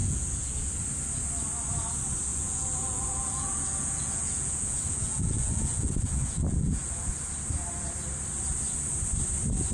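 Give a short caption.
Steady high-pitched insect drone with faint distant voices.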